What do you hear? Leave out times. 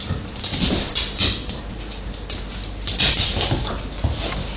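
A dog and puppies playing together: short, irregular puppy whimpers and yips, mixed with the scuffle of paws on a wooden floor.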